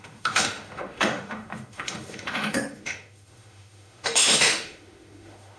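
Metal-on-metal clanks and scrapes as a lathe chuck is opened with its key and the steel workpiece is taken out of the jaws: a handful of separate sharp clinks, the loudest about four seconds in.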